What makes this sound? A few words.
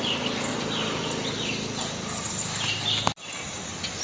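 animal chirps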